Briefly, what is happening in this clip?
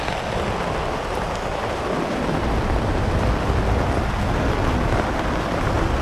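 Steady heavy rain falling on wet pavement and stall canopies and tarpaulins, with a constant low rumble of wind buffeting the microphone.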